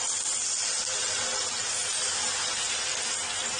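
Hot oil sizzling steadily in a kadai as pieces of semolina (rava) pakora batter deep-fry in it.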